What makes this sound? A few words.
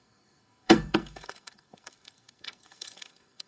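mallet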